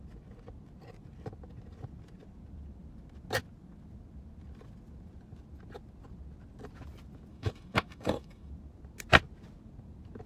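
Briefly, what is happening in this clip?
Scattered small plastic clicks and knocks from handling ink cartridges and a plastic cable-chain tube guide.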